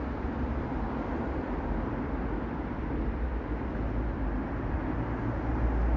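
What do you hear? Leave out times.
Steady city road traffic noise, swelling and easing now and then as cars pass.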